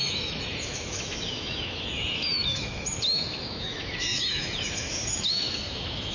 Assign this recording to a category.
Soundscapes > Nature